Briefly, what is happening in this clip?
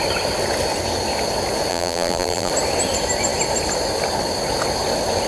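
River ambience heard from a kayak: a steady low rush of water and wind noise.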